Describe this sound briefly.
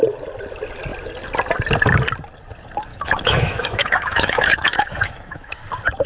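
Water splashing and gurgling in irregular bursts, with sharp clicks and knocks mixed in.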